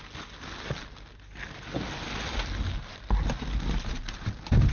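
Packaging rustling and crinkling as a vacuum cleaner is lifted out of its box, with a couple of dull thumps, the loudest near the end.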